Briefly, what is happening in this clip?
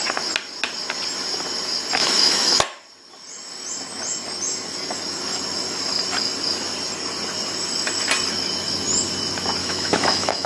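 Thin metal guide rods of a Lansky sharpening kit being handled and pressed into the plastic clips of its case lid, giving a series of sharp clicks and small rattles. Under it runs a steady high-pitched insect-like chirping.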